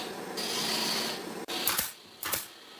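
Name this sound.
nail gun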